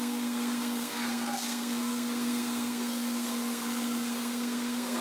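Lathe spinning a metal pot, running with a loud, steady hum while a worker presses a cloth pad against the turning metal to polish it, a rough rubbing hiss under the hum.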